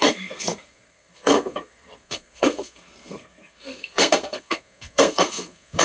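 Hockey stick blade knocking a hard plastic stickhandling ball during an off-ice stickhandling drill: irregular sharp clacks, about ten in all, with a pause of about a second near the middle.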